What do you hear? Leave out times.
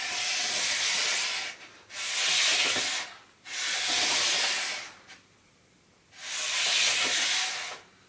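A small clear plastic-cased circuit board, a DecaWave ranging node, slid across a desk surface: four long rubbing scrapes.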